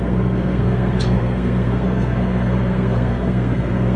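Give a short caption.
A steady low mechanical hum with an even hiss over it, like an appliance or fan running.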